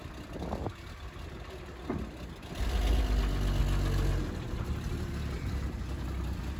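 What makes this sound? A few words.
truck engine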